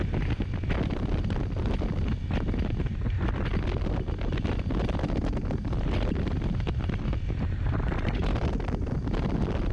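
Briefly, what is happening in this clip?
Wind buffeting the microphone of a moving motorcycle: a loud, steady rumble of noise with no breaks.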